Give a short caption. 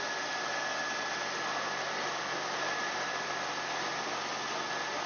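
Vial washing-and-drying tunnel line running: a steady, even machine noise with a thin high whine, as the mesh conveyor carries glass vials through.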